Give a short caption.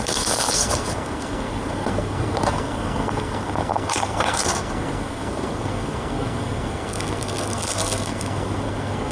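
Unpacking a drawing tablet's box by hand: cardboard inserts lifted out and plastic packaging crinkling and rustling in several short bursts, with occasional sharp clicks and taps.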